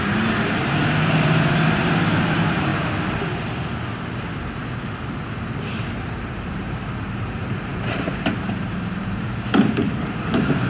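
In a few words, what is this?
garbage truck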